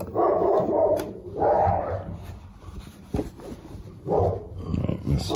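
A dog barking in several short bouts, spaced a second or two apart.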